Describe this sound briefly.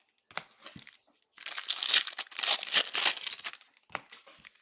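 Foil wrappers of baseball-card packs crinkling as they are torn open one after another.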